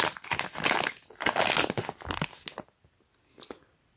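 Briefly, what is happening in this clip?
A plastic poly mailer bag being crinkled and torn open by hand, with dense plastic crackling and rustling.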